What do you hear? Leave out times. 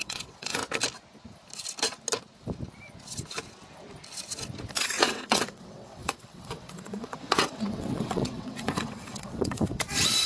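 Scattered knocks and clicks.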